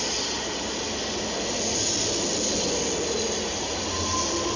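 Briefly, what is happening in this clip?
Freight cars of a long CN mixed-freight manifest rolling past at speed: a steady rush and hiss of steel wheels on rail that swells and eases as the cars go by.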